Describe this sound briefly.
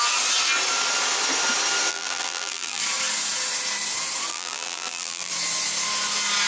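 Homemade table saw's spinning blade ripping pine boards.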